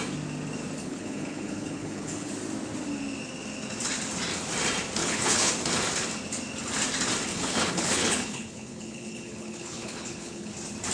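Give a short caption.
Bus engine and cooling fan heard from inside the saloon, the bus running in limp mode.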